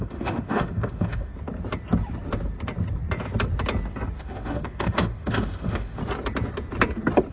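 Irregular clicking and scraping as the round thumbscrew bolt holding a Jeep Wrangler's front roof panel to the roll cage is twisted loose by hand, several clicks a second.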